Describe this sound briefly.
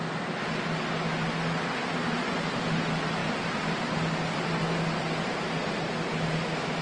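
Rubber-tyred Montréal Métro train running along the platform and pulling out of the station.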